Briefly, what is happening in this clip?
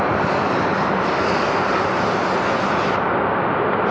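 Horizontal milling/boring machine running in a metalworking shop: a loud, steady mechanical noise with a low hum underneath.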